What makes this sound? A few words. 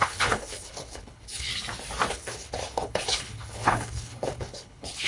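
book pages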